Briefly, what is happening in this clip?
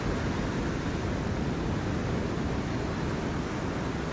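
Ocean surf breaking and washing onto a sandy beach.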